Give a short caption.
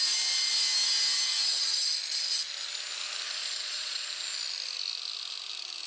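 Angle grinder with a Graff diamond metal-cutting wheel cutting through rusted sheet steel with a loud, steady high whine.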